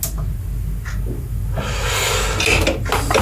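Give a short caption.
Hands handling the plastic fittings and tubing of a reverse osmosis water filter: a few faint ticks.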